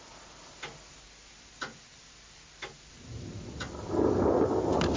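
A clock ticking about once a second, then from about three seconds in a loud rumble of thunder with rain swells up and drowns it.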